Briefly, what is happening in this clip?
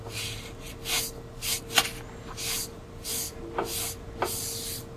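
A terry cloth rag rubbing and wiping grime off a washing machine's painted metal control panel around the timer shaft, in a run of short scrubbing strokes with a few light knocks.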